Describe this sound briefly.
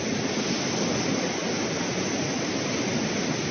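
Surf breaking on a sandy beach: a steady, even rush of waves.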